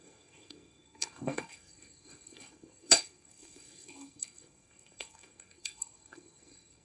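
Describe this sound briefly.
Close-up eating sounds: crunchy bites of toasted bread and chewing, with scattered short clinks of a metal fork against a ceramic plate.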